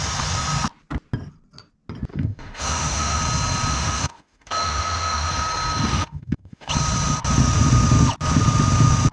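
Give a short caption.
Cordless drill spinning a wire wheel brush against a rusty steel bolt clamped in a vise, scrubbing off surface rust to uncover a blocked grease passage. The motor whines steadily in several runs with short stops and restarts.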